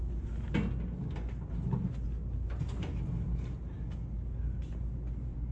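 Plastic lid and tub of a benchtop parts washer being opened and handled: scattered knocks and clicks, the loudest about half a second in, over a steady low hum.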